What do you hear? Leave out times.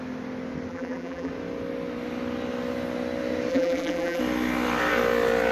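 A motor vehicle's engine passing close by.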